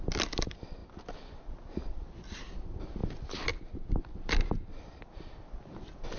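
Firewood being cut and broken by hand: a run of sharp cracks and crunches at uneven intervals, roughly one a second.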